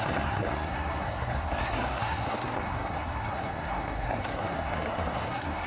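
A few short calls from mallard ducks and ducklings, the loudest near the end, over a steady rushing background noise.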